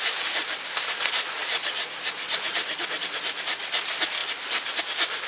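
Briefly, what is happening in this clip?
The small wood-saw blade of a Swiss Army knife sawing through a green sapling.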